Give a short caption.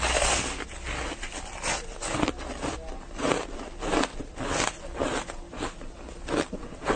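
Ice being bitten and chewed in the mouth close to the microphone: a dense, uneven run of crackling crunches. It is first purple shaved ice eaten from a spoon, and later soft frozen white ice blocks bitten by hand.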